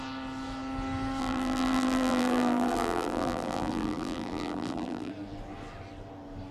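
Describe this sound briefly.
Propeller-driven RC scale model of a Morane-Saulnier D-3801 flying past, its motor and propeller giving a steady pitched note.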